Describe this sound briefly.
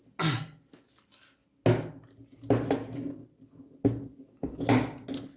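Crivit steel folding bike lock being worked by hand: about half a dozen sharp, irregularly spaced metal clicks and knocks as its locking pin is pushed into the lock body.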